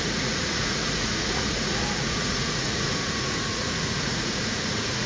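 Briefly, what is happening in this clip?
Multi-engine modified pulling tractor's gas turbine engines idling: a steady high whine over a loud, even rushing noise.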